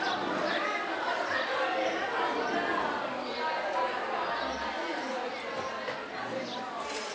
L'Aquila, Scuola media Mazzini - 2017-05-22 04-Scuola Mazzini
ripresa a una distanza di 5/10 metri dalle finestre dalle aule della Scuola Mazzini, L'Aquila
L'Aquila AQ, Italy, 22 May 2017